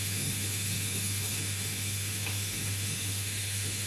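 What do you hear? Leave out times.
Bathroom tap running steadily into a sink while a silicone facial cleansing brush is rinsed under the stream.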